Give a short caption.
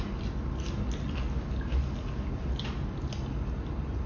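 Two people eating soup and salad with spoons and forks: chewing and mouth sounds, with scattered light clicks of cutlery against ceramic bowls, over a low steady hum.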